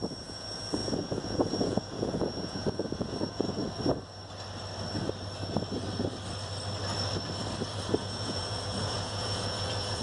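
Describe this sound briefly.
Passenger coaches of a departing train rolling slowly past, their wheels clicking over the rail joints over a steady low rumble, with a thin high-pitched wheel squeal held throughout.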